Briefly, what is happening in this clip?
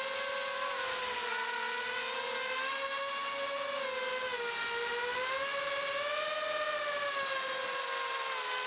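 Quadcopter's four brushless motors and propellers whining in flight, the pitch rising and falling constantly with throttle changes.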